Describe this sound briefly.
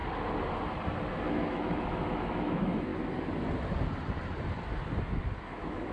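John Deere 710D backhoe's diesel engine running steadily, a continuous low rumble with a steady hum of tones over it.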